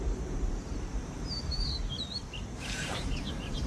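Outdoor ambience: a steady low rumble of wind-like noise with a bird chirping a few quick calls about one and a half seconds in. A short burst of noise comes about three seconds in.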